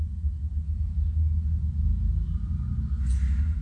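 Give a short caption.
Steady low rumble.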